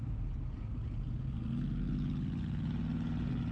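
Lifted pickup truck engines running close by, with a steady, louder engine note coming in about one and a half seconds in.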